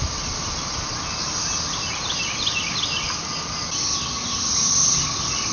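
Cicadas droning steadily in the trees, swelling about four and a half seconds in, with a few bird chirps.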